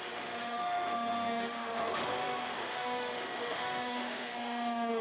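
Handheld immersion blender running steadily, puréeing chunky mushroom soup in a pot; its motor whine wavers slightly in pitch as the blade works through the mushrooms.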